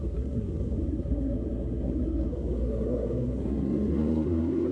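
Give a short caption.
Motorcycle engine under way, with low wind rumble on the microphone: its pitch sinks as the bike eases off.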